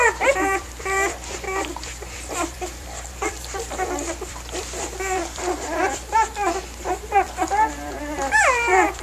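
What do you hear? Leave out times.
Newborn German Shepherd puppies squeaking and whimpering as they jostle for teats to nurse.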